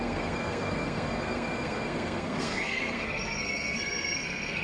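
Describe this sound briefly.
Moscow Metro 81-740/741 articulated train pulling into a station: wheel rumble and a high whine, with tones falling in pitch as it slows.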